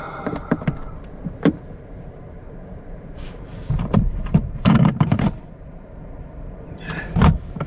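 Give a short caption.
Knocks and thumps of gear being handled in clusters inside a truck-bed camper shell, as things are set down on a plastic cooler lid and a bag is searched.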